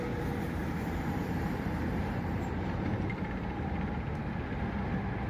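Steady road and engine noise inside a moving car's cabin, a continuous low rumble with no breaks.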